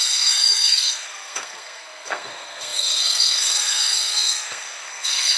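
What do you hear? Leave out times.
High-pitched metal squealing and scraping as the plunge router base's column pipe is scraped clean of caked dirt, coming in three stretches.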